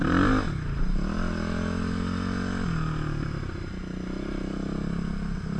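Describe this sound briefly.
Supermoto motorcycle engine heard from the rider's seat, revving up and falling back again and again as the throttle is opened and closed on sand and a dirt trail. There is a few brief bumps along the way.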